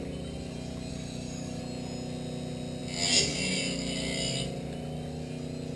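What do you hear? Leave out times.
Wood-Mizer band-blade sharpener running.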